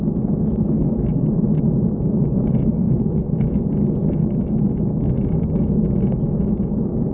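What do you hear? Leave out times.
Steady low rumble of wind and running noise from a bike travelling along a road, with faint scattered ticks above it.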